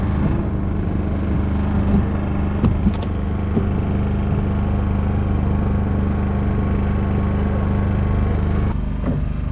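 A small engine running steadily, a constant low hum, with a few light knocks. Near the end the sound changes abruptly and gets a little quieter.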